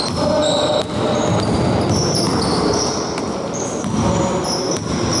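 Basketball dribbled on a hardwood gym floor, mixed with many short high-pitched squeaks of sneakers on the wood as players move.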